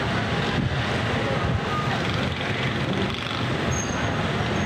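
Loud, steady rush of a rainstorm, with wind rumbling on the microphone.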